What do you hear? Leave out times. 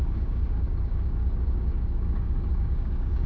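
Chenglong concrete mixer truck's diesel engine running steadily, a low rumble heard from inside the cab.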